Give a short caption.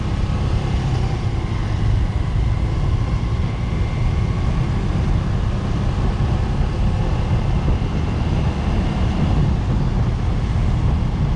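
Steady road and traffic noise heard from a moving vehicle, mostly a deep rumble.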